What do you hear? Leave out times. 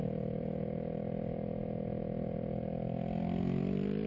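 Sport motorcycle engine running hard uphill, heard from the rider's own bike with wind rush over the helmet. The engine note rises and drops several times with throttle and gear changes.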